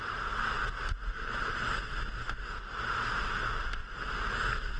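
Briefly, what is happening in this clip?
Wind rushing over the camera microphone and skis carving and scraping on packed snow during a fast giant slalom run. It starts quieter with a few clicks.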